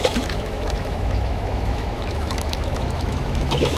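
Steady rush of high river water pouring through an open dam, with a few small splashes near the end as a hooked pickerel thrashes at the surface.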